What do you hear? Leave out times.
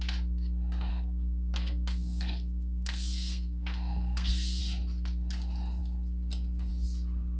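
Tarot cards being drawn from a deck and laid on a table: several brief sliding, swishing sounds. Under them runs a steady low electrical hum.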